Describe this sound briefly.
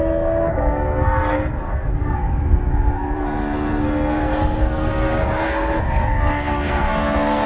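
Rally car engine at high revs under hard acceleration, its pitch jumping at a few gear changes.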